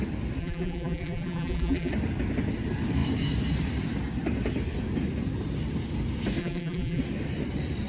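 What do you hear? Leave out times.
Long intermodal freight train of double-stack well cars rolling past: a steady rumble of wheels on rail, with faint, brief squeals from the wheels now and then.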